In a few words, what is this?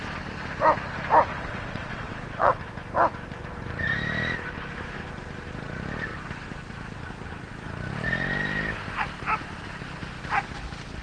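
dog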